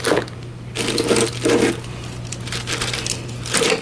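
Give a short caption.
Clear plastic craft storage boxes and supplies being handled and moved: irregular clicks, clatter and rustling, in a few clusters.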